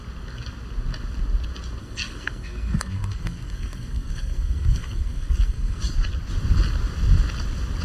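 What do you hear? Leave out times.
Wind buffeting the microphone of a handheld camera.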